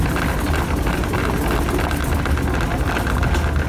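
Shopping cart rolling over a hard store floor, a steady low rumble with dense small rattling from its wheels and basket.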